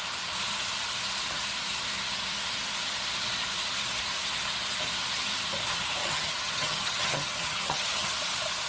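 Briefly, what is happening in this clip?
Thinly sliced beef and onions sizzling steadily in a stainless steel skillet.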